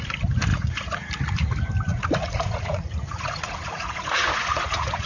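Hands sloshing and splashing in shallow muddy water while groping for fish and shrimp, with small clicks and trickles and one louder splash about four seconds in.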